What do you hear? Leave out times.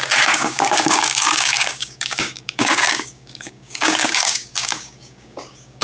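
Foil trading-card pack wrappers crinkling and rustling in irregular bursts as packs are handled and pulled from a cardboard hobby box.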